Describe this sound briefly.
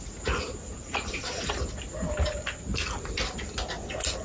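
Close-miked chewing of a mouthful of paan.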